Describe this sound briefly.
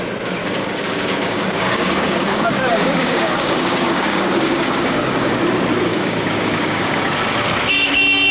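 Steady road traffic noise mixed with indistinct voices.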